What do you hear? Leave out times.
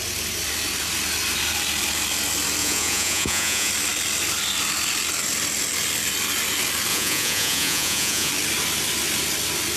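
Bare chassis of an old Endo DD13 1/80-scale model locomotive, its motor driving the wheels through a spring belt, running along the track with a steady whir that grows louder and fainter as it moves.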